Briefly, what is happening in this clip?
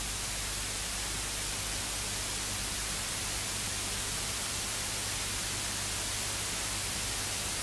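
Steady hiss with a faint low hum, unchanging throughout: the background noise of the room and recording, with no distinct marker strokes.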